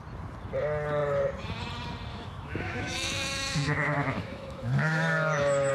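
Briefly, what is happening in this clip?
A flock of Zwartbles ewes and lambs bleating over and over, many wavering calls in quick succession, some overlapping, deep ones and higher ones.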